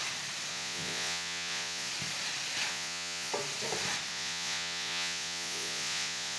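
Chopped chicken, cabbage and vegetables sizzling steadily in a frying pan over medium heat, while a wooden spatula stirs and lightly scrapes through them.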